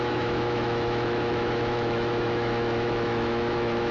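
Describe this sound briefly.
Small single-cylinder engine of an RC Basic 2000 aerobatic model plane running, heard close up from on board as a steady buzzing tone.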